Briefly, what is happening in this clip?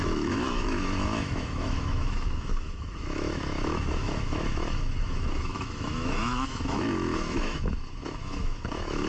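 Dirt bike engine running hard under the rider.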